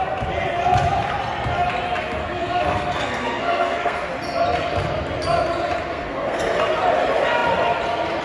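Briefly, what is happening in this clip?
Basketball bouncing on a hardwood gym floor during play, with the voices of spectators and players echoing in a large hall.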